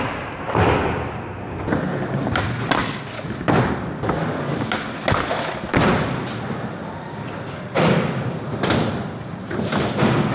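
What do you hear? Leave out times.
Skateboards clattering: a dozen or so sharp tail pops, landings and board impacts on a metal rail, with wheels rolling between them and each hit echoing in a large hall.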